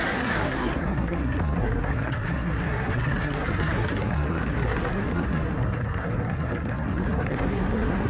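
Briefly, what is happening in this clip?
Airflow rushing over the microphone of a camera mounted on a flying RC glider: loud, steady wind buffeting, with a few brief surges of brighter hiss.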